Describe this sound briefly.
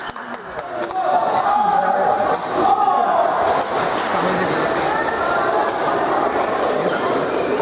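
Badminton hall ambience: many people talking, with scattered sharp hits of rackets on shuttlecocks from several courts, all echoing in the large hall.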